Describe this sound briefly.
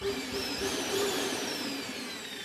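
Cyclonic canister vacuum cleaner motor running with a loud rush of air and a whine that slowly falls in pitch.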